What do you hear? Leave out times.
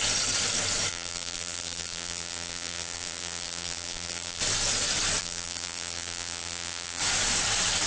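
Coated loitta (Bombay duck) fish pieces sizzling loudly in hot oil in a wok.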